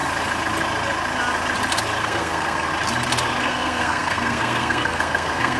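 Game-drive vehicle's engine idling steadily, with a couple of faint clicks about one and a half and three seconds in.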